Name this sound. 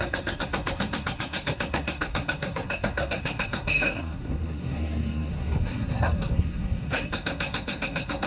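hydraulic breaker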